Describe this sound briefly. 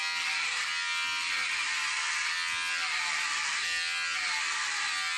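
Battery-powered electric hair clipper buzzing steadily as it cuts a man's hair, its pitch sagging briefly several times as the blades bog down in the hair.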